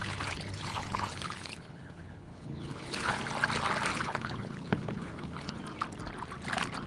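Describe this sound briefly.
Water splashing and trickling as a raw pork leg is washed and rubbed by hand in a metal bowl of water.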